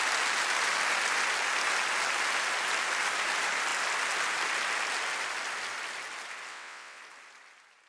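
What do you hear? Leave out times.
Audience applauding in a concert hall, starting at once, holding steady.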